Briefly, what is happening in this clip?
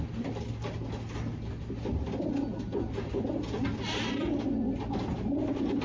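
Racing pigeons cooing continuously in a loft, with scattered clicks.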